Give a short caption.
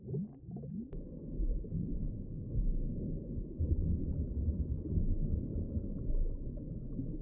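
Underwater ambience: a muffled low rumble of moving water full of bubbling and gurgling, with a few short clicks.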